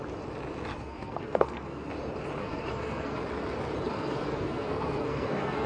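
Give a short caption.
Tow truck engine running steadily, slowly getting louder, with a few short metal clanks.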